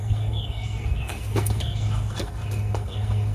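Scattered sharp clicks and small knocks of hands working a wiring harness and plastic plug through a car's door jamb, over a steady low hum, with faint bird chirps.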